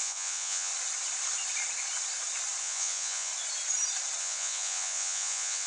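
Steady hiss of rain, the rain soundtrack laid under the study session, with a few faint short high sounds about one and a half, two and a half and three and a half seconds in.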